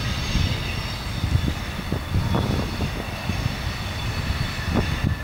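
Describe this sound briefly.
Former South Australian Railways Bluebird diesel railcar moving slowly around a curve: a continuous low rumble of the running diesel and wheels, with a high steady squeal from the wheel flanges on the curved track.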